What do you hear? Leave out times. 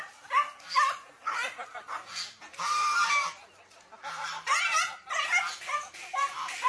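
A domestic goose honking over and over while a dog barks and yelps at it as they fight. The calls come in quick short bursts.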